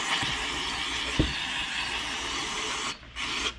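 Aerosol cleaner spraying through its red extension straw in a steady hiss, blasting grime off the outside of a Tecumseh carburetor. The spray stops twice for a moment near the end.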